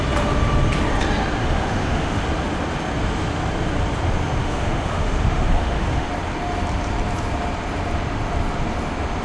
Braunschweig Hauptbahnhof, Bahnsteig, rec 2004
Brunswick, Germany